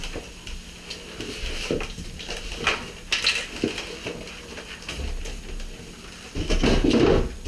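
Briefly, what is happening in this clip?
Shoes being taken off in a small entryway: scattered scuffs, rustles and light knocks.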